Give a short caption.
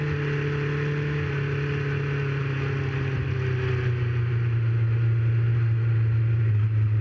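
Motorcycle engine running at a steady cruise, with wind and road noise.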